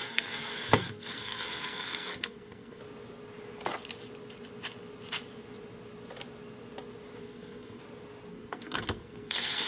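Makita cordless driver running in short bursts, driving screws into the plastic bottom case of a CD player: one burst of about two seconds at the start and another near the end, with a steady high whine. Clicks and handling knocks come in between.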